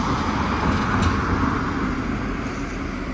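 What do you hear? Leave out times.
A car passing on a nearby street.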